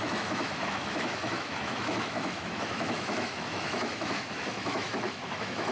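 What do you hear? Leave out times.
A long container freight train hauled by an electric locomotive running through the station: a steady rumble of wheels on rail with the rapid clickety-clack of the wagons over the rail joints.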